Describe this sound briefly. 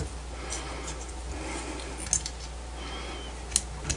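Small precision screwdriver driving a small screw into a 3D-printed plastic part, with the part being handled: scattered clicks and light scraping.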